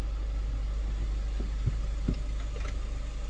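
A car engine idling with a steady low hum. A brief high beep sounds right at the start.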